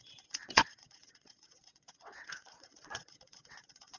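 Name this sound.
handling noise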